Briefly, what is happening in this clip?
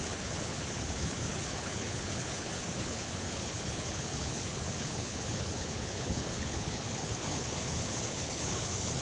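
Steady, unbroken rush of falling water from a waterfall.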